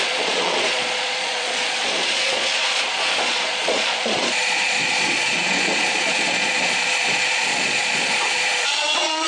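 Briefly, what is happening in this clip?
Old sound deadening being chipped and scraped off a car's steel floor pan in irregular knocks and scrapes.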